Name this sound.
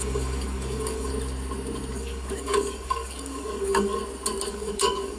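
fish handling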